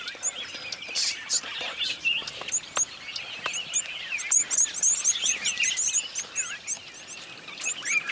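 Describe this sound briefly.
Many wild birds chirping and calling around a waterhole, a steady chatter of short calls.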